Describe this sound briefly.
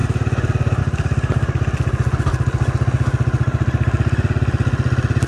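Vehicle engine running steadily as it drives along, its low hum pulsing rapidly.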